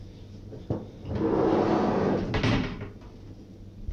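Metal desktop computer case being handled: a click, then a scraping slide of about a second and a half that ends in a sharp clack, with a few small clicks near the end.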